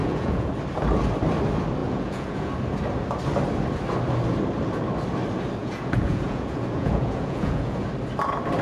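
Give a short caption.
Bowling alley din from many lanes.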